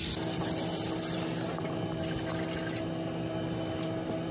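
A steady machine hum with a faint hiss that is brighter for the first second or so, and a few faint clicks.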